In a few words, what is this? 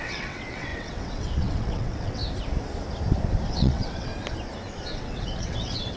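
volcano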